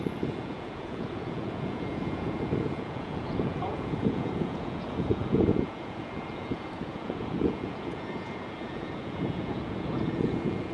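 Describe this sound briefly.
Distant jet noise of an Airbus A330-303 with General Electric CF6 engines coming in to land.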